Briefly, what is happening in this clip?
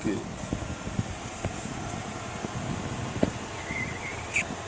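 Steady whir of a grow-tent ventilation fan, with a few faint murmured words and light handling knocks.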